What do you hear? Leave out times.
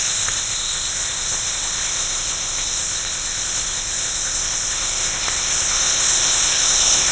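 Breaded chicken strips deep-frying in hot oil: a steady, high sizzling hiss.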